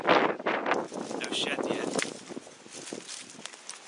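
Rustling and crunching of dry fallen leaves underfoot, with handling noise, loudest over the first two seconds or so and then quieter.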